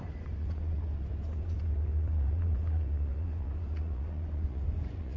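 Steady low rumble of a motor vehicle, cutting off suddenly near the end.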